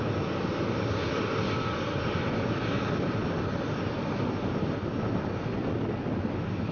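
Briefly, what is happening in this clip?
Jet engines of an Etihad Airways Boeing 777 on final approach to land, a steady even jet noise that hardly changes over the whole stretch.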